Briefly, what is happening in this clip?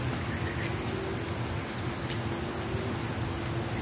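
Steady high-pitched drone of insects in the surrounding farmland, continuous and even, over a low rumble of background noise.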